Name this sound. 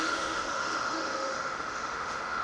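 road traffic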